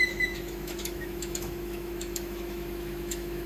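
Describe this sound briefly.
Steady machine hum, slowly growing louder, with scattered light metallic clicks and clinks as metal mould clamps on a rack are handled.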